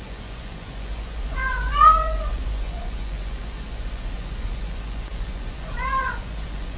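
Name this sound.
cat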